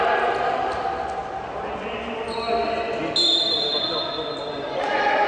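A handball bouncing and players' shoes on a wooden sports-hall court, with echoing voices from the hall. A high steady tone sounds for about a second and a half past the middle.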